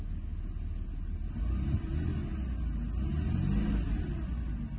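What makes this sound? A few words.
car engine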